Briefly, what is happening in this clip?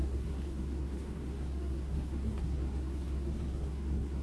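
Jon boat's outboard motor running steadily at cruising speed, a constant low drone, with water noise from the hull moving through the river.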